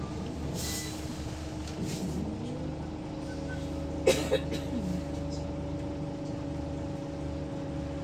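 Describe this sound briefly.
Scania L94UB single-deck bus on the move, heard from inside.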